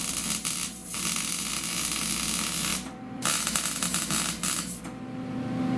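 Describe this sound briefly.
MIG welder crackling in runs and short tacks as a steel patch is welded into a scooter frame at the engine-mount hole.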